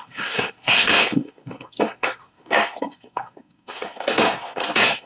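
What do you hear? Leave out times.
A hockey card box being opened by hand: the cardboard and plastic-coated boxes are slid apart, their lids lifted off, and the trays set down on a glass counter. It comes as irregular rustles, scrapes and taps.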